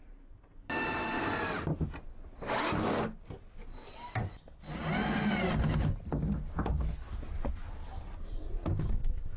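Cordless drill running in three short bursts, its whine rising and dropping off in the last, followed by scattered knocks of wood during assembly of a timber frame.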